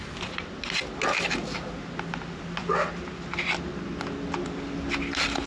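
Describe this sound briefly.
A dog barking now and then.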